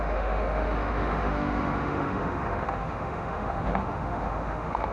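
City street ambience: a steady rumble of road traffic, with a few short sharp clicks about four and five seconds in.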